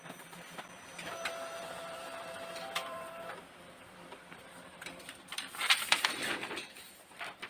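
Fuji DocuCentre SC2022 multifunction printer printing and feeding a page out into the output tray. Its mechanism runs with a steady whine for about two seconds, with clicks, and there is a louder clatter about five and a half seconds in.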